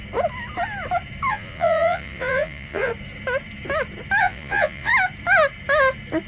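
Very young puppy whining, a string of short high-pitched cries, about two a second, loudest a little past the middle.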